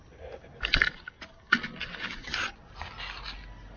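A few short, scattered scrapes and knocks from a bike being parked and moved away from on foot.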